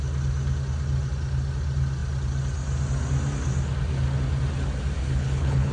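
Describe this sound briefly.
Land Rover Defender 90 engine running steadily as it drives through a river ford, with the rush of water thrown up by the wheels.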